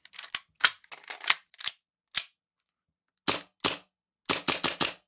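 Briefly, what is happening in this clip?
Hi-Capa airsoft gas pistol being reassembled by hand: about a dozen sharp metal clicks and clacks as the slide, guide rod and recoil spring go back onto the frame and seat.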